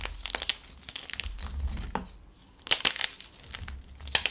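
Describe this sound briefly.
Hands crushing and crumbling brick-hard Mute gym chalk blocks, a dense run of crunching and cracking as chunks break apart.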